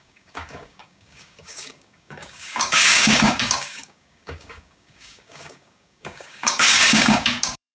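Semi-automatic pneumatic labelling machine for round bottles running two labelling cycles about four seconds apart, each a hiss with a low hum under it lasting a little over a second. Faint knocks of bottles being handled come between them.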